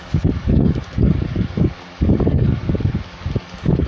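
Air from a ceiling fan buffeting the phone's microphone in irregular low rumbles, over the fan's faint steady whoosh.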